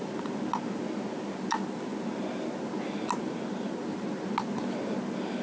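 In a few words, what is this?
slime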